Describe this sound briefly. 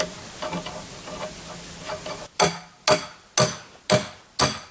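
Hammer striking the top of a long steel rod, driving it down into a log.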